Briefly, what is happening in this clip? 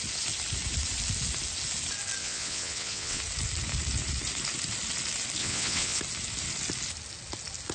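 A whole small octopus sizzling in oil on a hot flat iron griddle: a steady frying hiss with scattered small pops and crackles.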